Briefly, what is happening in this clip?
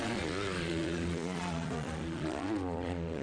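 Dirt bike engine revving, its pitch climbing and falling again and again as if through gear changes.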